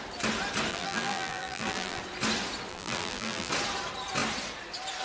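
Basketball dribbled on a hardwood court, bouncing at a steady rhythm of about three bounces every two seconds, over the background noise of the arena.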